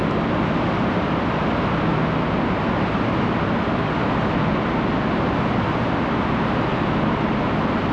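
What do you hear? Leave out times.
Loud, steady din of cement packing-plant machinery, with bag conveyors and packing machines running continuously and no separate knocks or changes.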